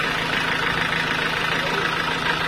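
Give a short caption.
Sawmill's engine running steadily without load.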